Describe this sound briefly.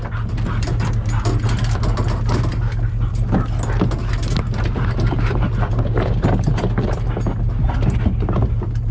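Beagle hounds whining and yipping in a pickup's dog box, with scuffs and knocks of movement throughout, over a steady low vehicle hum.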